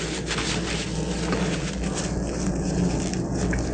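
A person chewing food close to the microphone, a steady run of small clicking mouth sounds.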